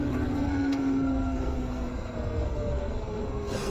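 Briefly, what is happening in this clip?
Seibu 2000 series electric train heard from inside the car as it slows on the approach to the terminus. The traction motor whine falls steadily in pitch over the low rumble of the wheels.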